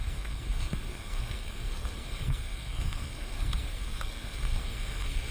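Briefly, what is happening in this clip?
Low, muffled rumble of wind and handling noise on a GoPro sealed in its waterproof housing, starting suddenly as the camera is moved.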